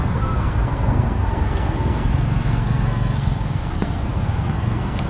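Steady outdoor street noise with a low rumble of traffic.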